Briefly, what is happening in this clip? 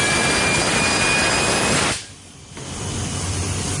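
A loud rushing hiss like a jet of air, starting and stopping abruptly, with several thin whistling tones slowly rising in pitch as the steel ball-bearing spinner is spun up to high speed.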